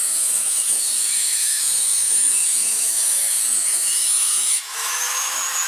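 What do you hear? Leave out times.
A small handheld power tool cutting into a metal can: a high steady whine whose pitch sags and recovers as the tool bites into the metal, broken by several short dips.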